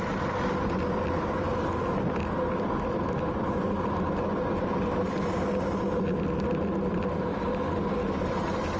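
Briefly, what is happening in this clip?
Steady rushing wind and road noise on a bicycle-mounted camera while riding, with a constant hum underneath.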